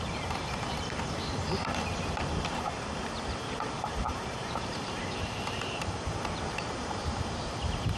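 Footsteps on an asphalt road: a few irregular sharp taps, the loudest about one and a half seconds in and a small cluster a couple of seconds later, over a quiet outdoor background.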